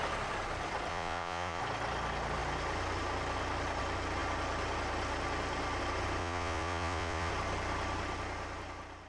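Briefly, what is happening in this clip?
Bus engine idling steadily.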